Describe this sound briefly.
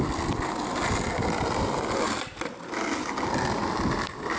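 Skateboard wheels rolling on asphalt, broken by sharp clacks of the tail popping and the board landing on ollies.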